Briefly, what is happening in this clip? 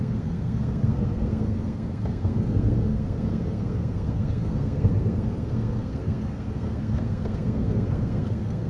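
Thunderstorm.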